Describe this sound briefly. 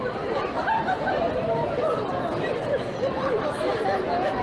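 Several people talking at once in a crowd: continuous, indistinct chatter with no single clear voice.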